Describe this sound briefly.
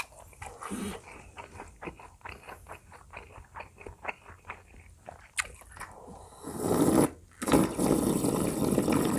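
A man chewing and biting food, with crunchy bites and many small mouth clicks.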